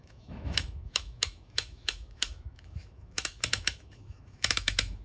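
Irregular sharp little clicks and taps, some in quick runs of four or five, from the opened gearbox housing of a DeWalt 18 V cordless drill and its small hard plastic and metal parts as it is handled and turned over.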